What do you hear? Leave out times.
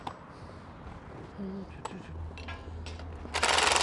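Cordless impact wrench hammering on track fasteners in two long runs.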